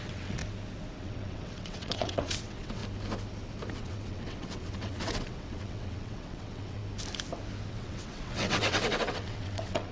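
Pen scratching on paper as a signature is written, with light paper rustles and a louder rustle about eight and a half seconds in, over a steady low hum.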